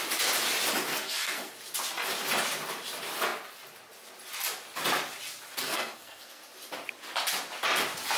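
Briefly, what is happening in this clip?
Hand-pulled candy being worked.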